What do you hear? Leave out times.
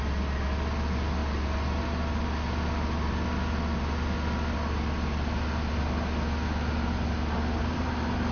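A Caterpillar hydraulic excavator's diesel engine runs steadily under load with a deep hum, the pitch shifting as the machine works its hydraulics.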